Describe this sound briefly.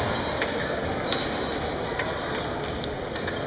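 Fencing bout on a metal piste: scattered sharp metallic clicks and clinks from blades and footwork over the steady murmur of a sports hall.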